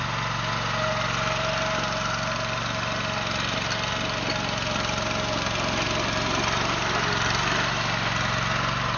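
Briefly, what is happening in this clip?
Zero-turn riding mower's engine running steadily and fairly faint.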